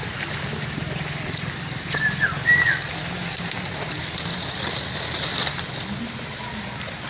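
Outdoor ambience: a few short bird chirps about two to two and a half seconds in, over a steady high hiss and a low hum, with a few light clicks as guava-tree branches are handled.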